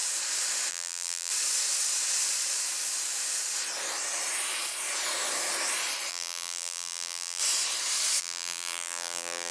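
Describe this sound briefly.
Handheld propane torch burning with a steady hiss, its flame heating seized brake drum retainer screws toward cherry red to free them.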